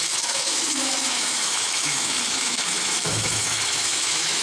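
Hot water poured into a hot kadai of frying mutton and potatoes, splashing and hissing steadily as it hits the oil and steams up. It is added because the curry has begun to stick and burn a little.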